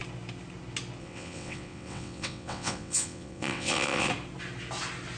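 Kitchen clatter of cookware and utensils: light clicks and knocks of a strainer and utensils against a wok and the counter, with one louder clatter about three and a half seconds in. A steady low hum runs underneath.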